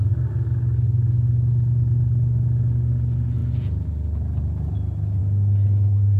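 Loud, low, distorted drone from a lo-fi goregrind live tape: one rough, buzzing note held steady, then dropping to a lower note about five seconds in.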